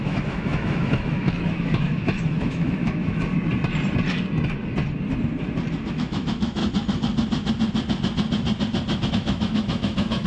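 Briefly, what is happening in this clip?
OO gauge model steam train running: a steady low rumble with a rapid clickety-clack of wheels on the track.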